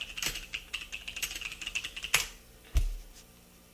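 Typing on a computer keyboard: a quick run of key clicks, then a single heavier thump about three seconds in.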